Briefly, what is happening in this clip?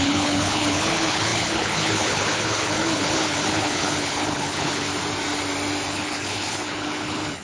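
Modified diesel pickup engine at full throttle pulling a sled on a dirt track.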